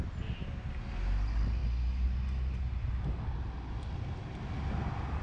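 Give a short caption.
Road traffic passing on a city street, under a heavy low rumble of wind on the microphone of the moving camera.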